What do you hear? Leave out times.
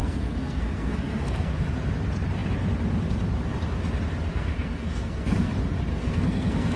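Diesel locomotives of a BNSF freight train, GE Evolution Series units with V12 diesel engines, running with a steady low rumble as the train slowly pulls forward and works to pick up speed.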